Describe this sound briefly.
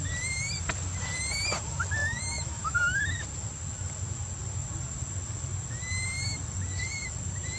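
Infant long-tailed macaque crying.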